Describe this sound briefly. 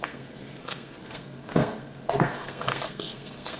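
Paper cards and leaflets being handled and flipped through: a few soft, scattered rustles and clicks.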